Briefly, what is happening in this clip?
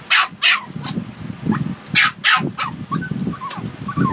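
Shih Tzus barking in quick runs of two or three sharp barks, with whining between the runs.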